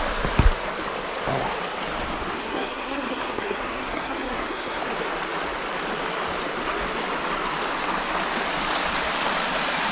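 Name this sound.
stream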